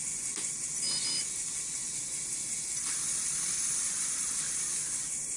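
Motorized LEGO Technic loom running: a steady, hiss-like whir from its motors and gearing, with one sharp click about two-thirds of half a second in.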